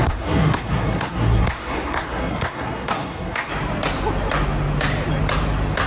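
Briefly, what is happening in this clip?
An old shoe sole beating a folded paper name in a villain-hitting (da siu yan) ritual.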